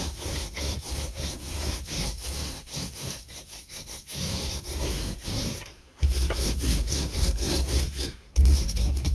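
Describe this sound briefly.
A 4-inch microfiber paint roller rolling wet paint onto a six-panel door in repeated back-and-forth strokes, a steady rubbing sound with short breaks between passes.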